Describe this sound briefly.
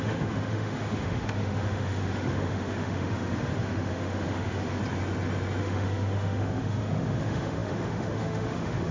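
Volvo FH 440 plow truck's 13-litre six-cylinder diesel engine running steadily, heard inside the cab as it drives and plows, with continuous low road and plow noise.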